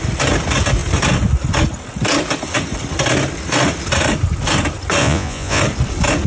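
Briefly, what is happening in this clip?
Rail bike rolling on old railroad track: a steady low rumble from the steel wheels on the rails.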